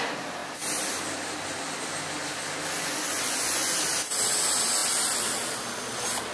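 A short scrape of a chisel on wood, then a cordless drill runs steadily as its bit bores into the carved wooden exhaust tips, with a brief pause a little past halfway.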